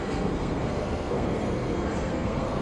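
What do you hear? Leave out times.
Steady, fairly loud background noise with no clear single source, heaviest in the low and middle range.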